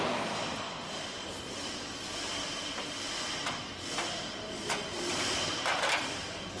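Pneumatic air drill running briefly at the start, then fading into a steady hiss. Several sharp metallic clicks follow as clecos and pliers are handled on the aluminium wing skin.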